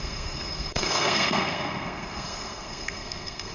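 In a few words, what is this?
rifle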